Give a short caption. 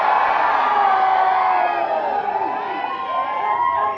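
A packed crowd cheering and screaming, many voices shouting at once.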